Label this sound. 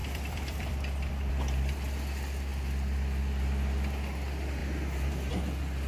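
dump truck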